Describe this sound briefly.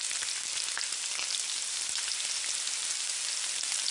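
An egg frying in a pan: a steady sizzle with frequent small crackles and pops throughout.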